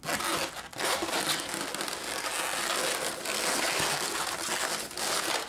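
Latex twisting balloons rubbing against each other and against the hands, a steady dense friction noise, as a black 260 balloon is wrapped around pinch twists to form a wheel.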